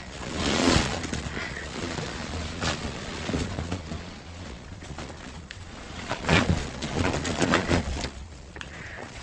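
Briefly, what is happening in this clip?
A woven plastic bulk bag rustling and crinkling as a puppy scrambles over and tugs at it, with irregular scuffs and light knocks.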